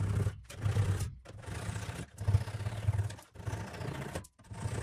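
Flush-cut hand saw cutting glued wooden dowel pegs flush with a dresser top, the blade rasping in repeated strokes about once a second with short pauses between them.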